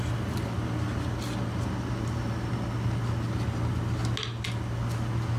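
Steady low fan hum with an even hiss over it, broken by a few faint clicks and one sharper click about four seconds in.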